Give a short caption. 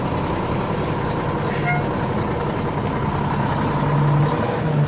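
Semi truck's diesel engine running steadily close by.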